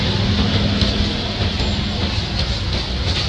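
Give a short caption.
Steady low outdoor rumble.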